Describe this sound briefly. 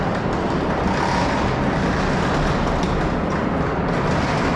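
Keisei Skyliner electric train standing at the platform with its onboard equipment running: a steady hum and hiss, with a few faint clicks.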